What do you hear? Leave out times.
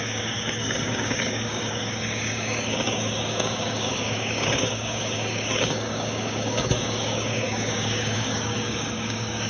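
Vacuum cleaner running steadily with a crevice tool on carpet, a constant motor hum and airflow hiss, with scattered clicks and rattles as sequins and small bits are sucked up.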